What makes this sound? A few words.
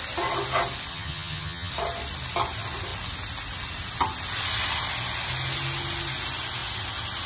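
griddle sizzle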